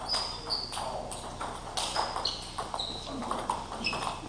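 Table tennis balls clicking off bats and tables in a rally, irregular sharp ticks with short high pings from the celluloid ball's bounces. More than one table's rally overlaps.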